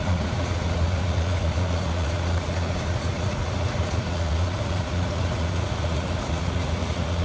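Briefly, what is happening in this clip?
Tractor engines idling steadily in a low hum.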